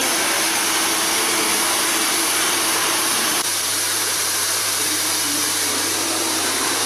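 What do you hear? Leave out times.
Hand-held hair dryer running steadily, blow-drying hair.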